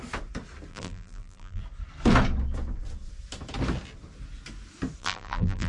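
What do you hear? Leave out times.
Wooden engine-hatch floorboards of a small motor cruiser being dropped back into place and trodden on: a run of knocks and thumps.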